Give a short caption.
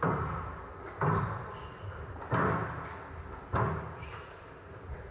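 Squash rally: a hard rubber squash ball struck by rackets and smacking off the court walls.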